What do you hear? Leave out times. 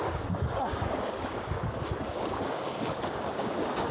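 Small waves lapping against a pebbly lakeshore.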